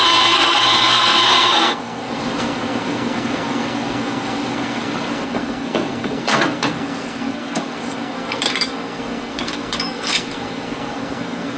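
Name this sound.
coffee grinder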